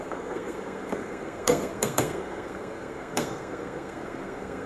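A metal spoon clinking against a stainless steel mixer jar: three quick clinks close together, then one more a second or so later.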